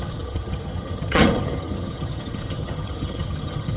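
Steady low sizzling of food cooking on a hot grill and pan, with one sharp click about a second in.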